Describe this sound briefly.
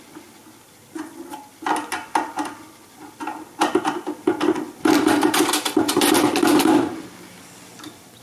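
The hand crank lever of a 1913 Barrett Model 6 adding machine being worked, its mechanism clicking and clattering. Separate clicks come first.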